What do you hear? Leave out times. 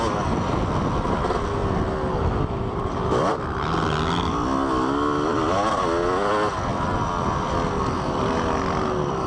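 Motocross dirt bike engine heard from on the bike, revving up and dropping back again and again as the rider opens and closes the throttle through the corners and straights.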